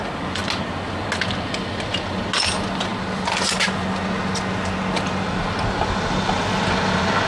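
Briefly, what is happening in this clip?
Cordless drill/driver tightening the screw of the hose-strap clamp on a metal hose reel: scattered clicks and taps of handling.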